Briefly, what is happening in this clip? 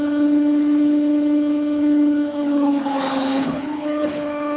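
Hydraulic press running with a steady loud pump drone while its ram crushes a square steel tube.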